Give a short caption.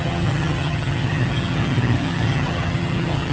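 Heavy diesel engine idling steadily, a low even hum.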